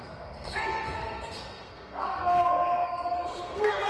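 Basketball bouncing on a hardwood gym floor among players' voices in a reverberant sports hall, with a loud drawn-out shout from about two seconds in that lasts over a second.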